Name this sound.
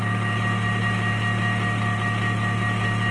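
railroad crossing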